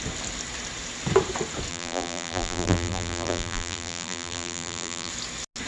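Steady sizzle of food frying on the stove: sliced onions cooking in a skillet, with french fries frying in a saucepan of oil beside them. A few light knocks sound in the first half.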